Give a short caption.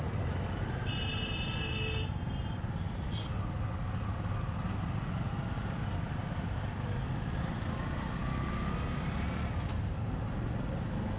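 Steady engine and wind noise from a motorcycle riding in slow traffic, heavy at the low end.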